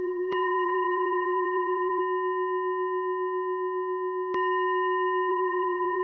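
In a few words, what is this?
singing bowl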